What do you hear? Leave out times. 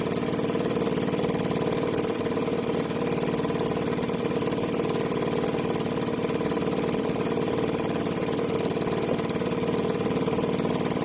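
A small engine aboard a fishing boat running steadily at one even speed, a constant hum that does not change.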